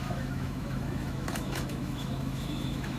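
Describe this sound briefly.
A steady low hum under faint murmuring voices.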